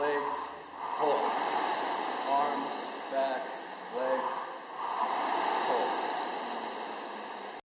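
Air rowing machine's fan flywheel whooshing, swelling with each drive stroke: two strokes about four seconds apart.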